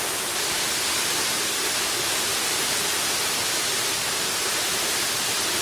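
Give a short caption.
Waterfall: a steady, even rush of falling water that holds unchanged throughout.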